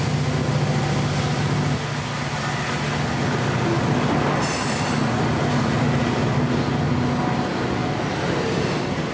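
Freight cars of a long train rolling past, a steady rumble and rattle of wheels on rail with a low hum underneath. Brief high-pitched squeals come about four and a half and seven and a half seconds in.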